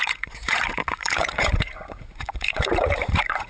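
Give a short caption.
Water splashing and bubbling around a camera dipped in and out of the water by a swimmer.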